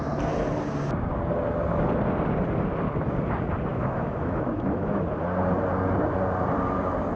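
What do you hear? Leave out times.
1989 Kawasaki 650 SX stand-up jet ski's two-stroke twin running hard under way, its pitch rising and falling several times, over the rush of water and spray.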